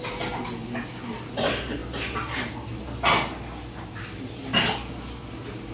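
A long metal spoon clinking against a heavy black soup pot, several sharp clinks about a second and a half apart, over a low steady hum.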